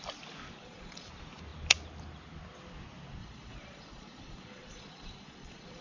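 Baitcasting reel being worked on a cast and retrieve, with one sharp click about one and a half seconds in over a faint outdoor background.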